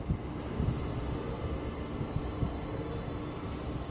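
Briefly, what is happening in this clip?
Cozzini 2,500 lb paddle mixer running in unload mode, its paddle shafts turning in the stainless trough with a steady mechanical rumble and a steady low hum.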